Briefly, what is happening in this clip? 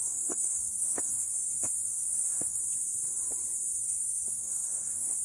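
A steady, high-pitched insect chorus drones without a break, with irregular sharp clicks or taps scattered through it.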